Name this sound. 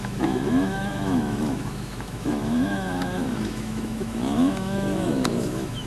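hyena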